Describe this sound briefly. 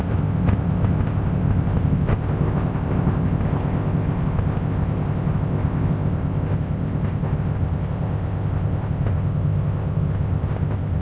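Yamaha FZ-09 motorcycle's three-cylinder engine running at a steady cruise, with wind rushing over the microphone.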